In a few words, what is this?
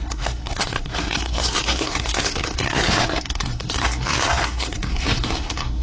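card pack wrapper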